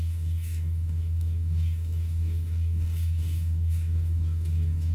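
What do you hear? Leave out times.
A spatula stirs and scrapes fried rice in a nonstick frying pan, with scattered taps and clicks against the pan.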